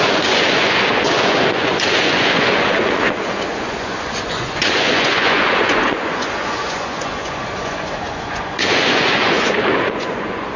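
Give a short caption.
Loud, chaotic clash noise.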